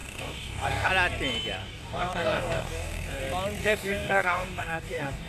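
A man speaking in Hindi from about half a second in, over a steady low rumble of road traffic.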